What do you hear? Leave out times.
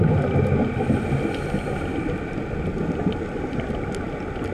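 Scuba diver breathing through a regulator underwater.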